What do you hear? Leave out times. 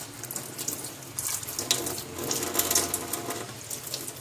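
Tap water running into a stainless steel sink, splashing over hands as they rinse and pick at raw offal, with small irregular splatters throughout.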